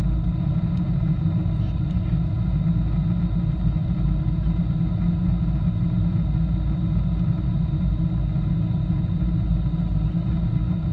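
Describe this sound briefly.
Steady in-cabin noise of a Boeing 747-8i on approach: a loud, even low rumble of airflow and its GEnx turbofan engines, with a few faint steady tones above it.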